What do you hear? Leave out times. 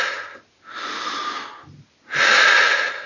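A man breathing deeply and audibly through the mouth in a steady, continuous rhythm, the sound of a deep belly-breathing exercise: each full breath in is followed straight away by an unforced breath out.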